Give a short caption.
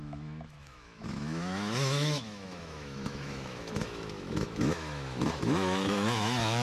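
Several small dirt bike engines revving and shifting as the bikes race past, their pitch rising and falling over and over.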